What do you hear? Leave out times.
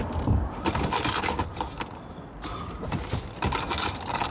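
Loose coins clinking and jingling as a hand scoops change out of a car's cup holder, in two bursts of sharp metallic clinks.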